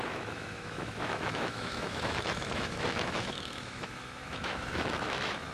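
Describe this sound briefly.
Yamaha 150cc motorcycle engine running while riding, mixed with wind rushing over the microphone. The wind is strong, by the rider's account strong enough to push the bike about.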